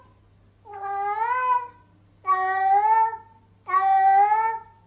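Domestic cat giving drawn-out meows, each about a second long and rising then falling in pitch. The tail of one call comes at the start, followed by three more in a row with short pauses between them.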